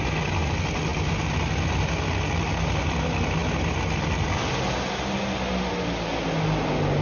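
Two Funny Cars' supercharged V8 engines running loud and steady at the drag strip's starting line.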